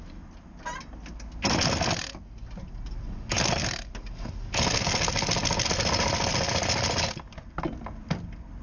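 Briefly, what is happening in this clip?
Power tool driving a bolt in the gearbox mount bracket through a socket on a long extension, run in repeated bursts.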